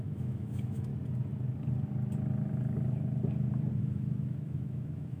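An engine running steadily at constant speed: a low, even drone with its overtones, easing off a little near the end.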